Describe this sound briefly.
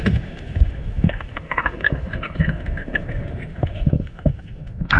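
Underwater spearfishing audio.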